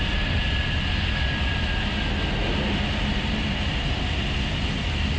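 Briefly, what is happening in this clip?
Steady engine and airflow noise inside the flight deck of an Airbus A321neo in its initial climb, engines still at flex takeoff thrust.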